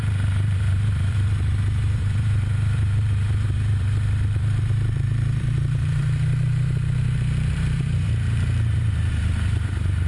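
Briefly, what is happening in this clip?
Motorcycle engine running on the move, its note climbing and dropping several times as the bike accelerates and eases off through the gears, with heavy wind rumble on a microphone mounted low by the front fork.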